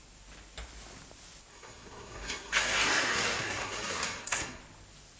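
Automatic sliding doors of a PH-Company hydraulic elevator running for about two seconds and ending with a knock, after a single click about half a second in.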